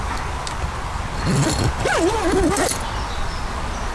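An animal's wavering call, about a second and a half long, starting about one and a half seconds in, with a few faint clicks of handling.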